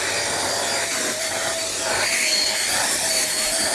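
PerySmith PS7000 corded handheld vacuum cleaner with a 700 W cyclone motor running at full suction: a steady whine over rushing air as its nozzle sucks small debris off fabric upholstery.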